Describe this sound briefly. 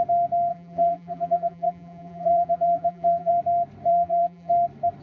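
Morse code (CW) signal from an amateur radio contact on the 160-metre band, received on a software-defined radio: a single steady tone keyed on and off in dots and dashes, over a low hum and band noise.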